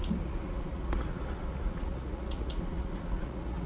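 A handful of faint computer mouse clicks, irregularly spaced, against quiet room tone.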